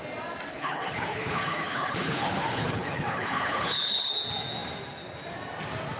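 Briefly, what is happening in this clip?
Indoor volleyball rally in a large, echoing gym: repeated thumps of the ball being struck, voices of players and spectators calling out, and sneakers squeaking on the court floor.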